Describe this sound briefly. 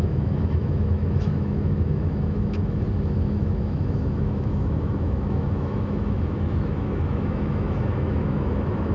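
Steady cabin noise of a jet airliner in flight, heard at a window seat by the wing: the turbofan engine and airflow rushing evenly, with a constant low hum underneath.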